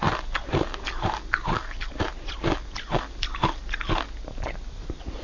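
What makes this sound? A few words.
chewing ice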